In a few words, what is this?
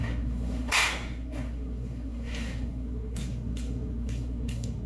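power sander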